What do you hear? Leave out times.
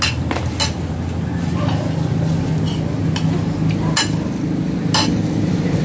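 Spoons and cutlery clinking against plates and food containers during a meal, a dozen or so sharp clinks scattered irregularly.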